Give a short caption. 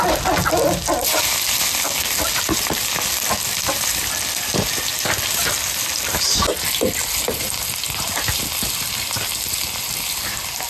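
Food frying in hot oil in a pan, with a utensil knocking against it now and then.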